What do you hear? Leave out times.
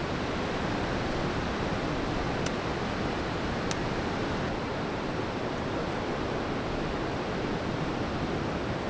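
Ocean surf from a big swell breaking on the beach, a steady even rush of white noise.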